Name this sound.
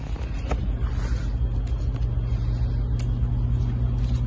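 splash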